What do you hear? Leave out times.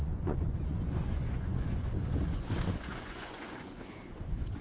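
Wind buffeting a GoPro Hero 9's microphone while skiing downhill.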